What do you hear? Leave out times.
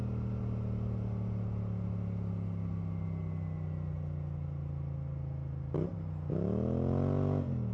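BMW C650GT maxi-scooter's parallel-twin engine through an Akrapovic exhaust, heard from the rider's seat while riding. It runs at a steady cruise, with the revs dipping and picking up again a few times.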